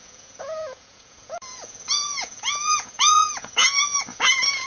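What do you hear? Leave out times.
A dog whimpering and yelping in a long series of short, high, rising-and-falling cries.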